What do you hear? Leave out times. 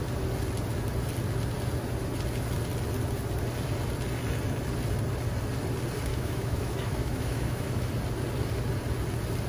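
Steady rushing noise with a constant low hum from running commercial kitchen equipment.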